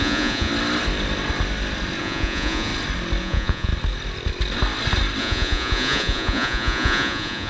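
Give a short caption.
Dirt bike engine pulling hard and easing off, over and over.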